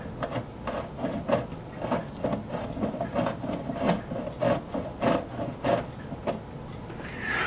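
Hand-twisted bevelling tool scraping and cutting into a hole in a plastic model-ship deck, a run of short rasping strokes about two a second that stop near the end. The hole is being bevelled and widened because a part is too tight to go in.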